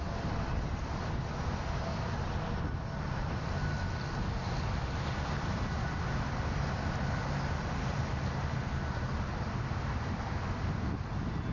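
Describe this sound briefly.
Highway traffic: cars and trucks passing close by in a steady rush of tyre and engine noise.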